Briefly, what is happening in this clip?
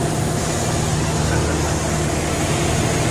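Steady drone of a single-engine light aircraft's engine and propeller, heard inside the cabin in flight, with a constant rush of air over the airframe.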